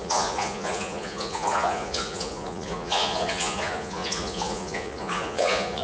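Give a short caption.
Water churning and splashing in a plastic tub, stirred by a small neodymium-magnet piston engine pulsing in an electromagnet coil under the surface. Irregular sharp splashes come over a continuous wash, with a steady low hum underneath.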